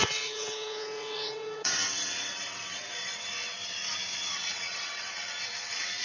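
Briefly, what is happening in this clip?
Woodworking machines cutting weathered railway-sleeper timber in several short stretches that change abruptly: a jointer planing the face, a table saw ripping it, and a miter saw crosscutting the block. Each has a steady motor whine under the noise of the blade cutting through the wood.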